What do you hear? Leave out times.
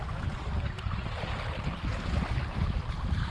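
Small waves lapping and washing over a pebbly lake shore in a steady rush, with wind buffeting the microphone in a low, uneven rumble.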